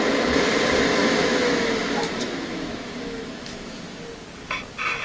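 Cooling fan of an Eastwood MIG 250 welder spinning down after the machine is switched off, its hum sliding down in pitch and fading away. A few faint knocks near the end.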